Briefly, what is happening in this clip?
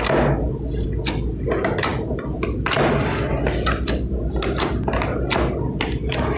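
Clear jelly slime being pressed and squished by fingers, giving irregular sticky clicks and pops.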